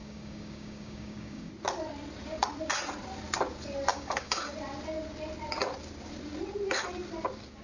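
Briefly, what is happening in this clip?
Metal spatula scraping and knocking against a non-stick kadhai as spiced mashed potato filling for aloo paratha is stirred, some strokes leaving a short metallic ring.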